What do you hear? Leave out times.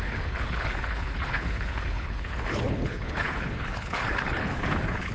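Wind buffeting the microphone of a rider-mounted action camera as a mountain bike rolls along a dirt trail, with steady tyre noise on dirt and gravel. Scattered short knocks and rattles from the bike run through it.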